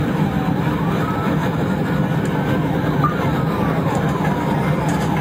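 Police car siren wailing, its pitch sliding up and down, over a steady engine and road rumble.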